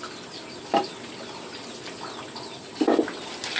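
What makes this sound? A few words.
wood chopping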